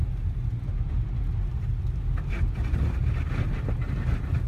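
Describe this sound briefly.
Inside a moving car on a wet, slushy street: a steady low rumble of the engine and tyres on the wet road.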